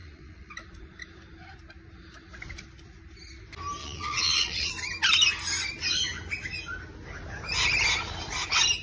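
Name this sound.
lorikeet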